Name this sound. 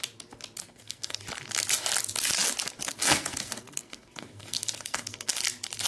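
foil wrapper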